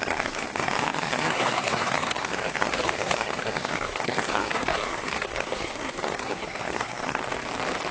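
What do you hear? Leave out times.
Steady rain falling.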